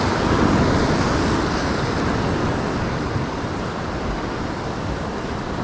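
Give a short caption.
Ocean surf washing against the rocks, with wind buffeting the microphone.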